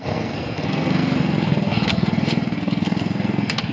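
A small engine running steadily and loudly, cutting in abruptly just after a brief silence, with a few light clicks on top.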